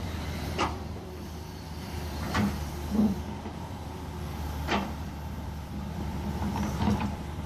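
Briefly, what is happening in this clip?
Hitachi 200 Zaxis crawler excavator's diesel engine running steadily, with sharp knocks and clatters at irregular moments as its steel bucket digs and scrapes through dirt and broken concrete chunks.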